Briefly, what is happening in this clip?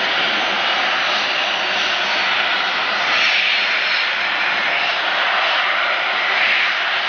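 Airbus A330-243 MRTT's two Rolls-Royce Trent 700 turbofans running at taxi power as the jet taxis: a steady rushing jet noise with a faint high whine.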